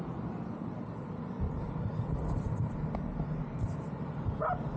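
A stream of motorcycles riding past, their engines running steadily in a continuous low drone. A brief higher-pitched cry sounds near the end.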